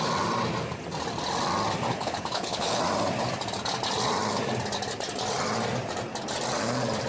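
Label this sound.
car exhaust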